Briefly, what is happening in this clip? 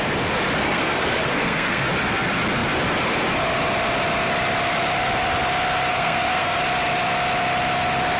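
Small two-stroke engine of a motorized bicycle running under way, buried in heavy wind noise on the microphone.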